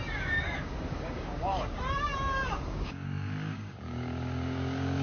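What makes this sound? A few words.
motorcycle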